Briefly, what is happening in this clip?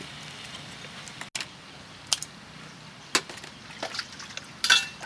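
Kitchen scissors snipping through raw blue crab shells, with irregular sharp clicks and clinks of shell against metal bowls, and water sloshing as the crab pieces are washed by hand.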